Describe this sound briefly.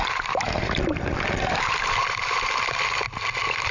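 Water splashing and bubbling around an action camera as it dips in and out of a waterfall pool.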